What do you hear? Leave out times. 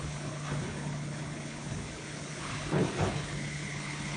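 Steady hum and hiss of running industrial machinery, with a few scattered knocks.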